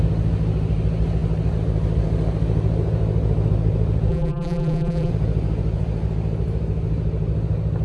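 Steady low drone of a distant boat engine on the river, holding an even hum.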